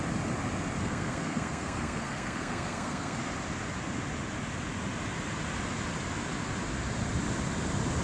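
Sea surf washing steadily onto a sandy beach, with wind rumbling on the microphone.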